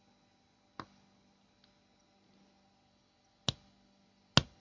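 Sharp clicks of small plastic parts, three distinct ones with the last the loudest, as a thin plastic shim is worked in between a 3D-printed hook and the worm gear of a blind tilt mechanism.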